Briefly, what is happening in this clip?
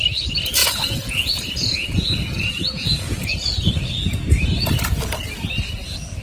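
Small birds chirping and twittering, many quick high chirps one after another, over a low rumbling background noise.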